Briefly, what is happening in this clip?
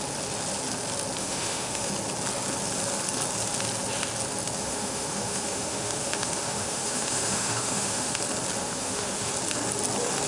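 Pork sizzling on a hot slotted grill plate, a steady hiss of fat frying, with a few brief clicks.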